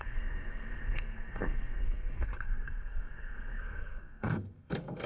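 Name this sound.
knocks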